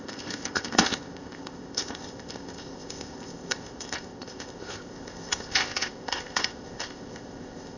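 Plastic parts of a Transformers Revenge of the Fallen Voyager Class Long Haul action figure clicking and rattling as it is handled and transformed, with a sharp click about a second in and a cluster of clicks around six seconds.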